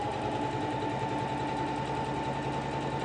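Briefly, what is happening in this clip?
Singer Classic 44S sewing machine stitching an automatic one-step buttonhole.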